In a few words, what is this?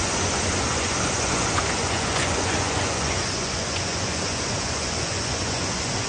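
stream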